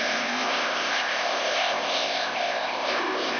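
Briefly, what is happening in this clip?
Two Stock Eliminator drag cars, a Camaro and a Chevelle, hold their engines at a steady high rev on the starting line.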